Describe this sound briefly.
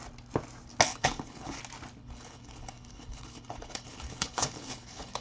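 Crinkling and tearing of wrapping as a 2012-13 Panini Crusade basketball card box is opened and its foil packs taken out, with scattered small clicks and taps of handling.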